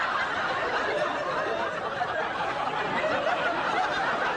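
A studio audience laughing, many voices at once.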